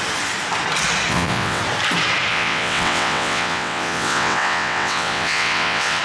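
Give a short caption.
Ice hockey play: skates scraping the ice over a steady hiss, with scattered sharp knocks and thuds from sticks, puck and boards.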